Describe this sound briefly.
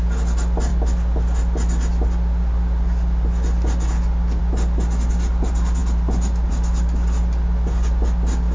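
Marker pen writing on a large sheet of paper: a string of short scratchy strokes.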